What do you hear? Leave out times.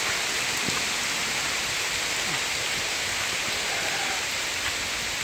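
Hail and sleet falling steadily on pavement, leaves and a car, a dense even hiss.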